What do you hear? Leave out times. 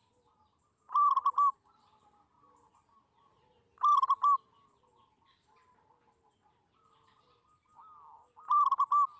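Zebra dove (perkutut) cooing loudly.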